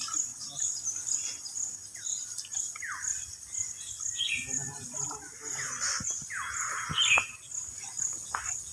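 Insects chirping in a steady high pulsing rhythm, a few pulses a second, with short falling bird calls now and then.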